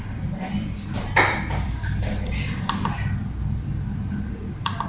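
A few short, sharp clicks while the recorder's on-screen menu is worked with a computer mouse, over a steady low hum.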